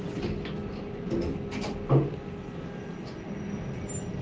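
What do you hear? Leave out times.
Kone EcoDisc traction lift car travelling down, a steady hum with a constant tone. A few light clicks and rattles come through.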